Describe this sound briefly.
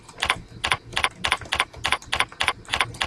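Computer keyboard typing.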